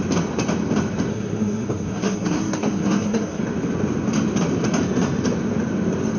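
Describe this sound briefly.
Freight cars of an Arkansas & Missouri train rolling past: a steady rumble with rapid clacking of wheels over the rail joints.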